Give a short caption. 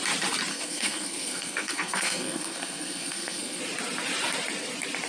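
Handling noise from a fabric vest and its small plastic remote on a table.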